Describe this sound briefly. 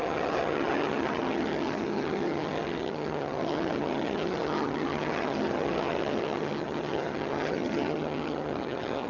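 Several race car engines running together at speed, their pitches rising and falling and overlapping.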